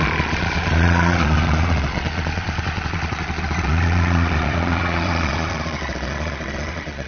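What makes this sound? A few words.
trike engine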